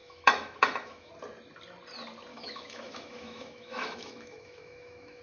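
Neem twigs and leaves tipped from a metal pot into an aluminium pressure cooker: two sharp metal knocks, then softer rustling and clinking, with another knock about three and a half seconds in.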